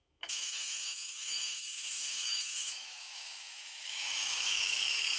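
Angle grinder cutting through the trike's metal crash bars, a loud harsh grinding for about two and a half seconds. It then drops away and gives way to a quieter, steadier running sound with a slowly falling whine.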